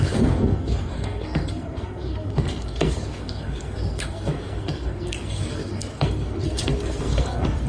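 Eating sounds: chewing, and fingers squishing and mixing rice on a plate, with scattered small clicks.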